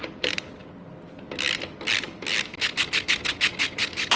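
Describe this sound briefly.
Metal hand tools clinking and clanking against a steel checker-plate workbench and a motorcycle's bolts.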